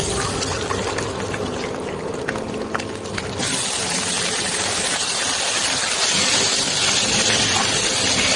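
Hot oil sizzling steadily in a nonstick kadhai around whole boiled eggs, with a spatula scraping and stirring through it. About three and a half seconds in, the sizzle jumps suddenly louder and fuller as chopped tomatoes go into the hot oil.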